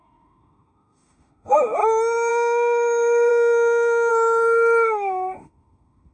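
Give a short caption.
A faint ambulance siren wails and wavers up and down.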